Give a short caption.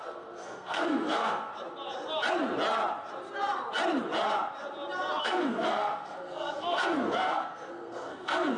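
Loud rhythmic zikr chanting by a group of men, led into a microphone.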